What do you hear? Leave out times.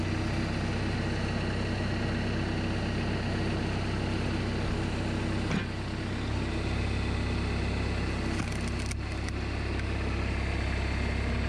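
Homemade tractor's engine running steadily, driving the hydraulic pump of a log splitter, with three sharp cracks of logs splitting over it.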